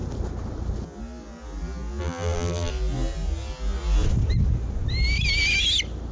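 Red kite calling: a high, wavering, quavering whistle lasting about a second, a little before the end. Just before it there are low thumps as a kite sweeps in close, and a sharp thud comes near the start, with a low wind rumble throughout.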